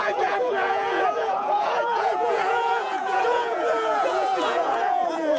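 A group of men shouting and talking over one another, with several raised voices at once and no pause.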